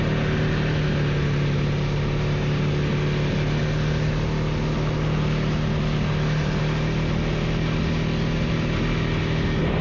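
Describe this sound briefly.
ATV engine running at a steady cruising pace on a dirt trail, a constant low drone.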